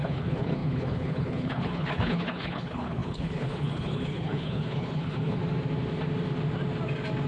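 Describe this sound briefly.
A JCB digger's diesel engine running steadily under load, heard from inside the cab.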